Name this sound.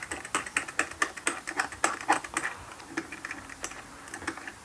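nut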